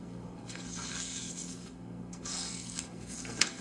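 Cardboard being handled and folded over on a table, rubbing and scraping in two passes of about a second each, with a couple of light clicks near the end.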